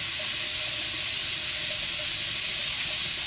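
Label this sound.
water tap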